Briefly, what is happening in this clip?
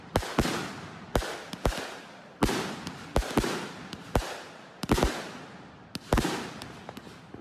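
Aerial fireworks bursting.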